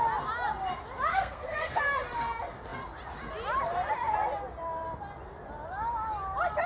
After school playground
Kids playing after school is one of Berlins most characteristic sounds.